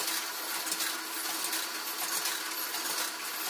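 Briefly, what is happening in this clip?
Steady mechanical running noise with fast metallic clinking throughout.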